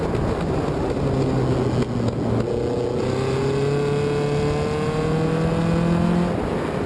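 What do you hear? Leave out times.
Air-cooled Volkswagen flat-four engine of a 1969 Zink Formula Vee racing car at speed on track.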